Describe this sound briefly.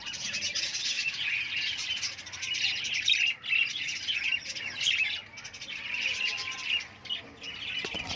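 A flock of budgerigars chattering and warbling together: a dense, continuous twitter of many short calls, mixed with flapping wings.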